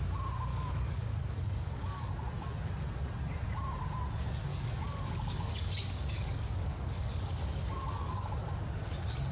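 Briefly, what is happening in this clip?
A steady, high-pitched insect chorus, typical of crickets.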